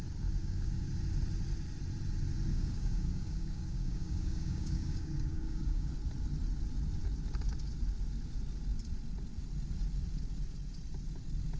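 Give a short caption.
A 1999 Ford F-250 Super Duty's 7.3-litre V8 turbo diesel running under way, a steady low rumble.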